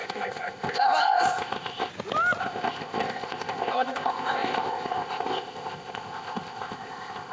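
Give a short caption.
Footsteps of a group of people running on hard dirt ground, a quick jumble of footfalls.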